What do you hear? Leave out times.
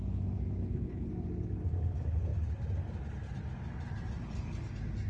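Cars driving past one after another as they pull away through an intersection.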